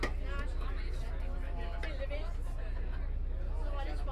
Oslo, Boat 91, Aker brygge to Dronningen
Norway, Oslo, boat, sea, binaural